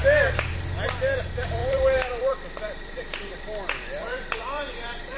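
Indistinct voices of several people talking over a low, steady vehicle engine hum that cuts off about one and a half seconds in; a few sharp clicks.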